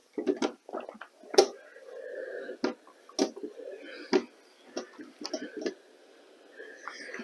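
Fabric quilt pieces and tools being handled on a worktable: a scatter of light clicks and knocks with soft rustling of cotton fabric between them.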